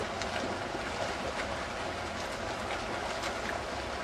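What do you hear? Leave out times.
Continuous water splashing and churning from swimmers' front-crawl strokes, with a faint steady hum underneath.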